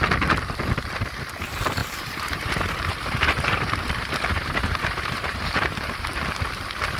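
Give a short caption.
Speedboat under way: a low engine and hull rumble under a crackling hiss of rushing, splashing water, with wind on the microphone.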